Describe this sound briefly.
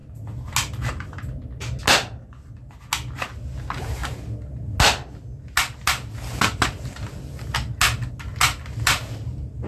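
Plastic spring-powered toy guns clicking and snapping as they are cocked, fired and handled: about fourteen sharp clicks at irregular intervals, a few of them loud.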